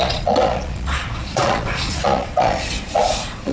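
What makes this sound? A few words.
draughts pieces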